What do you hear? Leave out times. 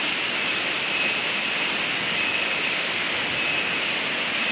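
Steady rush of a multi-tier waterfall in strong flow: an even roar of falling water.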